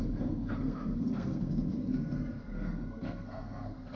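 A dog barking a few times in the first half, over a steady low rumble of wind and tyres from a mountain bike riding along a gravel lane.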